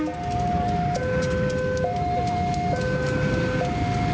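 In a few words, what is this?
level crossing alarm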